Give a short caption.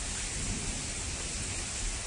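Steady heavy rain falling: an even hiss with a few faint drop ticks.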